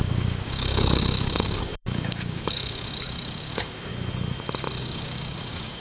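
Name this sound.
cat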